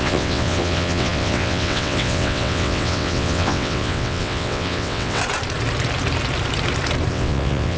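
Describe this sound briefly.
Hot oil sizzling steadily as battered chicken pieces deep-fry, over a steady low rumble, with a few sharp clicks.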